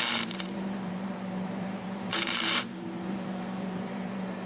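Electric welder arcing in two short crackling bursts, about half a second each, at the start and about two seconds later. It is spot-welding a bolt onto a broken seat-bolt stub so the stub can be turned out. A steady low hum runs underneath.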